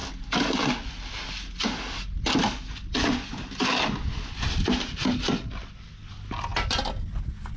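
Long-handled tool scraping and chopping through wet cement mortar in a metal wheelbarrow as it is mixed by hand: repeated gritty strokes, roughly one a second, with a short pause about five and a half seconds in.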